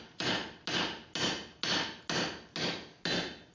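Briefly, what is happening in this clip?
Steady hand-hammer blows on a guillotine-type pipeswage, necking down and tapering a red-hot 1-inch steel pipe.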